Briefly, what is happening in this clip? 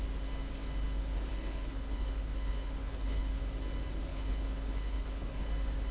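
Steady low hum and rumble with a faint high electrical whine, and a few faint ticks scattered through it; no distinct sound event.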